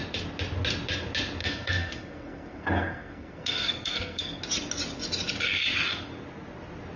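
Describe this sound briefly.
A metal spoon scraping and clicking against the inside of a clay mortar, scooping out crushed garlic.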